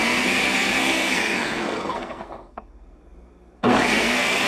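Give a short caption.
Ninja Smart Screen Duo blender (1400-watt motor base) running its automatic Smoothie program on a pitcher of fruit, kale and frozen mango.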